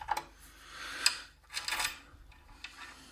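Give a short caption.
Hand-handling of a screw, washer and flat steel shelf bracket against a wooden shelf and tiled wall.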